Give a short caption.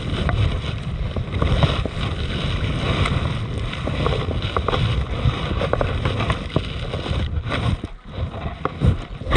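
Kayak paddle strokes in calm water: the blade dipping and pulling, with small splashes, drips and water lapping at the hull.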